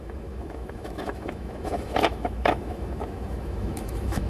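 Trading cards being handled by hand: soft rustling and light clicks as cards are slid apart and stacked, with two louder card snaps a little past two seconds in and a quick run of clicks near the end.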